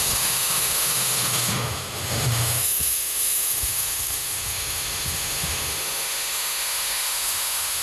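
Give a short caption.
High-pressure water spraying from the nozzle arch of a Mark VII SoftTouch XT in-bay automatic car wash, a steady hiss of spray and mist.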